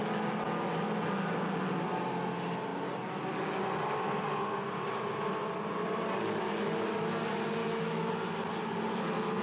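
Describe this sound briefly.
A pack of front-wheel-drive compact race cars racing on a dirt oval: many engines running at once in a steady, loud blend of overlapping engine notes that waver in pitch as the cars pass.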